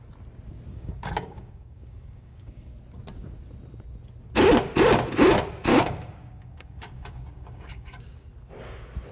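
Hand tools working metal on the Jeep steering knuckle's ball-joint cotter pins and nuts: a faint scrape, then four quick, loud metal strokes in a row about halfway through, followed by a few light clicks.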